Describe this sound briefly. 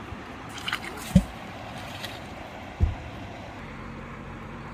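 A magnet-fishing magnet on its rope thrown into a river.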